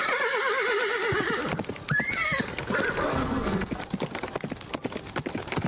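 Horse whinnying: one long quavering call, then a second shorter call about one and a half seconds in, over a steady clip-clop of hooves.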